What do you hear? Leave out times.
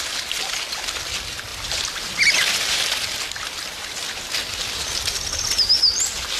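Water splashing in a shallow stream as juvenile Japanese macaques play in it, in several separate bursts over a steady running-water hiss. Small birds chirp briefly now and then.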